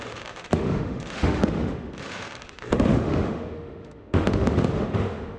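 Fireworks going off: five loud bursts in quick succession, each a sharp bang followed by crackling that fades away.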